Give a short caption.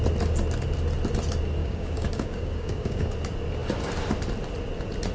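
Typing on a laptop keyboard.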